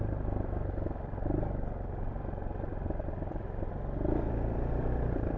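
Honda SL230's single-cylinder four-stroke engine running through an aftermarket muffler while the bike is ridden, with a steady engine note. The carburettor has been re-jetted for the new muffler, with a washer under the needle.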